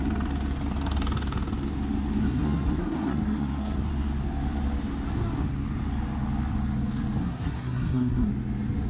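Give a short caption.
A steady stream of cycling-race team cars and motorcycles driving past one after another, their engines and tyres running without a break.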